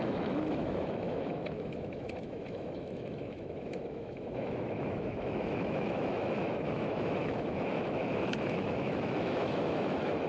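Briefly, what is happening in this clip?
Mountain bike riding over a loose gravel singletrack, heard from a helmet camera: steady wind rush on the microphone mixed with tyre and bike rattle noise.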